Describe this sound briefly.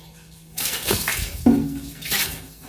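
Cleaning liquid thrown by hand onto a boat's engine and wooden engine-room timbers.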